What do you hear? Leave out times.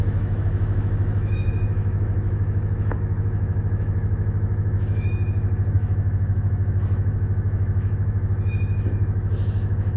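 A steady low machine hum, with a few faint, brief scratchy sounds over it.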